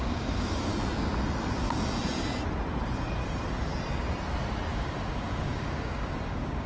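Low, steady jet rumble of an Airbus A319 after take-off, well below its earlier roar. Two sharp clicks about two seconds apart near the start.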